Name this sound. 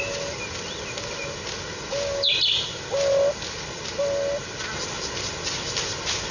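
wild dog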